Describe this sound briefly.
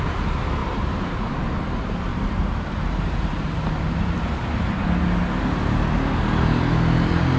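Road traffic noise from cars passing on the road, growing louder through the clip.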